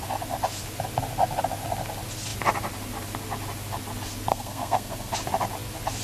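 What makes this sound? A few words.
pen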